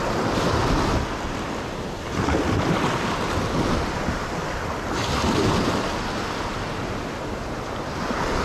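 Small ocean waves breaking and washing up a sandy beach, a steady rush that swells with each wave every few seconds.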